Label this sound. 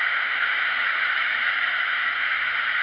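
wind noise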